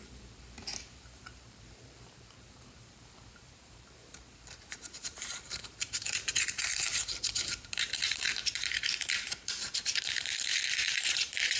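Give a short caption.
Pressed blush powder scraped and crumbled out of its plastic compact with a thin metal pick.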